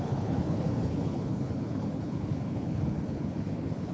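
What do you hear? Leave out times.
Steady low rumble of wind buffeting the microphone, with waves and surf washing in the background.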